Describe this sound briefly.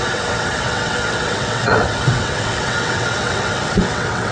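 Steady rushing hiss throughout, with a handful of short knocks and clicks as bathroom items are handled.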